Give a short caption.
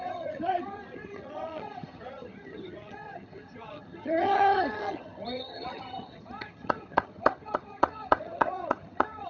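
Shouted calls from players and coaches across a lacrosse field.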